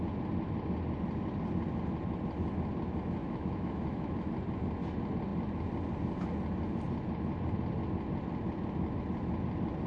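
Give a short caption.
Cummins ISL9 straight-six diesel engine of a 2011 NABI 40-foot transit bus running steadily, heard from inside the bus.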